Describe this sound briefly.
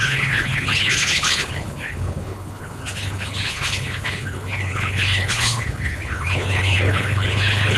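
Budgerigars chattering: a steady run of warbles and short chirps, broken by several sharp squawks. A low steady hum runs underneath.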